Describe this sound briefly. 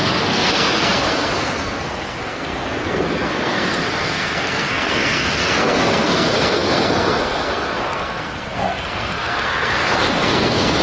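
Rough surf breaking on a shingle beach.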